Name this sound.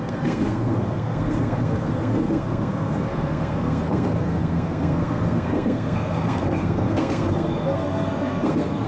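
train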